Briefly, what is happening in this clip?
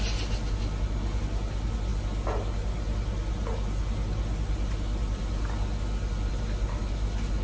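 A loud, steady low mechanical hum.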